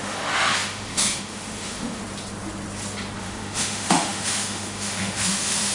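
Plastic film and foam packing wrap rustling and crinkling as it is handled and pulled off, in several louder bursts, over a steady low hum.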